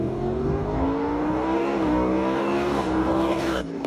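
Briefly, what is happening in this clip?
Motorcycle engine accelerating hard, its note climbing steadily with two brief dips.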